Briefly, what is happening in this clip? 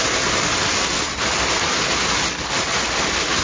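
Thin plastic bag crinkling as it is shaken with shishito peppers and flour inside to coat them.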